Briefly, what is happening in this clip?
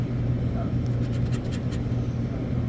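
A steady low hum over background noise, with faint, intermittent scraping as a scratch-off lottery ticket's coating is rubbed off with a small hard tool.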